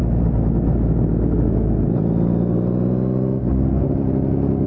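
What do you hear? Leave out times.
2019 Yamaha MT-09's 847 cc inline-three engine through an Akrapovic carbon full-system exhaust with no dB killer, pulling and easing off through a run of bends. The engine note rises and falls, with sudden drops in pitch at the gear changes.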